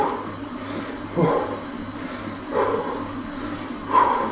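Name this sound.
breathing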